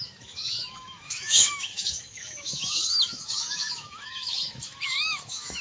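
A dense chorus of many overlapping short, arching chirps and calls, with higher chirping above and a few faint clicks.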